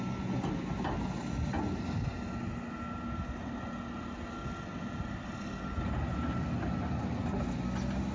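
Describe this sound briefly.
Tractor engine running steadily at low speed.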